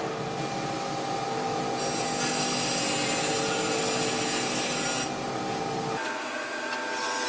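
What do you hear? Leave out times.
Sliding table saw running with a steady motor tone, its blade cutting through a thin 5 mm MDF sheet.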